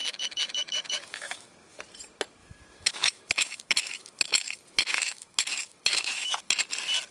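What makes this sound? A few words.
metal detector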